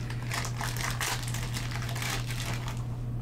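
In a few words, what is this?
card pack wrapper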